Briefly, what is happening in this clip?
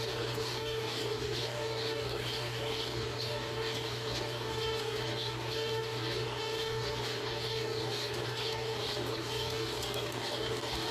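Hobart N50 stand mixer running with a steady hum as its beater works stiff cookie dough.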